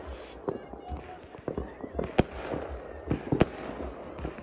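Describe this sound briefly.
Aerial fireworks going off.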